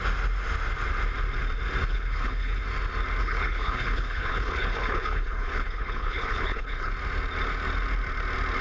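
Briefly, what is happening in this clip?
Go-kart engine running at speed, heard from on board the kart, its note rising and falling a little with speed. Steady rumble of wind on the microphone underneath.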